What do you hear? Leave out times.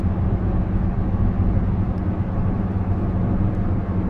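Steady electrical hum from a 1985 Thyssen hydraulic elevator controller cabinet of relays and contactors: a low drone with a higher overtone, over an even, unchanging noise.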